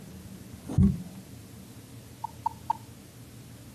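A single loud, low thump about a second in, then three short high beeps about a quarter second apart near three seconds in.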